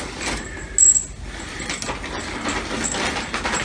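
A single light metallic clink about a second in, with a short high ring, followed by soft rustling and small clicks of hands working on couch assembly parts.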